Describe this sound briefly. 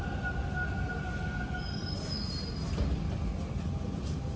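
Toronto subway T-1 train braking into a station: the GTO-VVVF traction motors whine in several tones that fall in pitch as the train slows, over a steady rumble of wheels on rail with some wheel squeal.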